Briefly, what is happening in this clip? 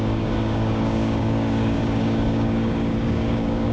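Motorcycle engine running at a steady cruising pace.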